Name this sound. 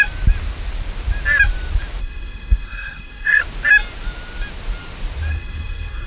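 goose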